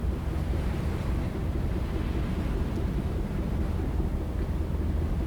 龍門漁港, Huxi Township - In the fishing port
In the fishing port
Zoom H2n MS +XY